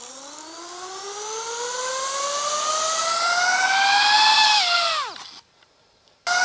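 DJI FPV drone's motors spinning its two free propellers in turtle mode to flip it back over from upside down: a whine that rises steadily in pitch for about five seconds, then drops away and stops. About a second later a second spin-up starts abruptly near the end.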